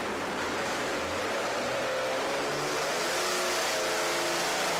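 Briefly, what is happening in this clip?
Chrysler Hemi-6 265 inline-six engine, breathing through sidedraft carburettors, running loud on an engine dyno.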